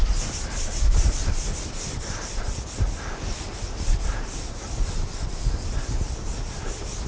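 A cloth rubbing chalk off a blackboard: a run of quick, repeated wiping strokes, a steady scratchy swishing.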